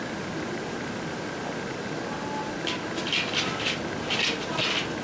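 Make-up brush sweeping over the skin of the cheek: faint room tone at first, then a handful of short, soft swishes in the second half.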